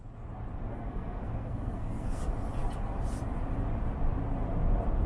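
Steady road noise inside a car's cabin at highway speed, a deep tyre and engine drone that fades up in the first second.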